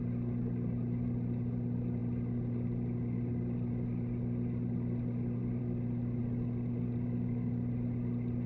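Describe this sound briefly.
Steady low electrical hum of reef-tank pumps, heard underwater and carried through the water, with two strong unchanging hum tones over a faint wash of water noise.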